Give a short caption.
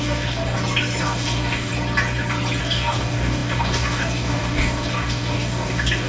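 Aquarium filter returning water into the tank: a steady trickle with scattered drips over a steady low hum.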